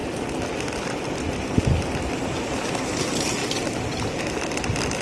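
Wind and movement rushing on a hand-held microphone while walking fast on a paved path behind a husky pulling on its lead, with irregular footfalls and a couple of knocks about one and a half seconds in.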